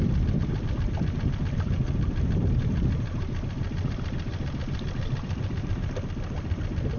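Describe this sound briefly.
Small Tohatsu outboard motor running steadily on a kayak's stern, a low rumble with a fast, even pulse.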